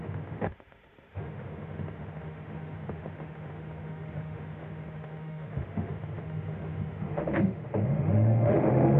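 A car engine running steadily, then revving up and dropping back about eight and a half seconds in. There is a brief drop-out about half a second in.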